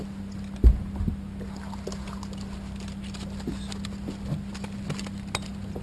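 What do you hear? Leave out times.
Scattered knocks and thumps on a bass boat's deck as a fish is fought at the boat and a landing net is readied.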